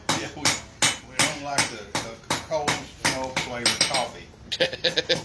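Blacksmith's hammer striking hot iron on an anvil in a steady rhythm of about three blows a second. Near the end it breaks into a quicker run of lighter taps that ring on the anvil.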